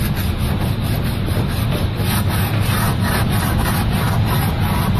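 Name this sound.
rag wiping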